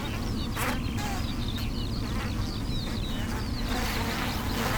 Green Ln, Malton, UK - bee swarm ...
bee swarm ... SASS to Zoom F6 ... bees swarming on the outside of one of the hives ...
England, United Kingdom, 10 July 2020, 06:27